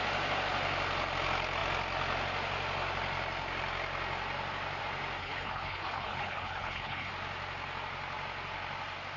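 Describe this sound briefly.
T-40 tractor's air-cooled diesel engine running steadily under load while pulling a two-bottom plough.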